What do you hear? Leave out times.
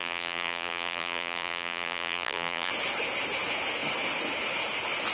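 Cicadas buzzing steadily and high-pitched.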